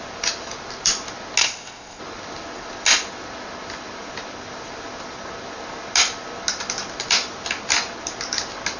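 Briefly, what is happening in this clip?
Metal tweezers clicking and scraping against a small screw and the perforated metal hard-drive caddy in a laptop's drive bay as they work the screw loose. Scattered sharp clicks.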